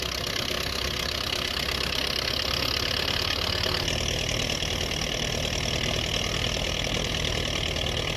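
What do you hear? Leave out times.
Belarus tractor's diesel engine running steadily under load as it powers a wheat thresher that is being fed with sheaves. The drone shifts abruptly a few times.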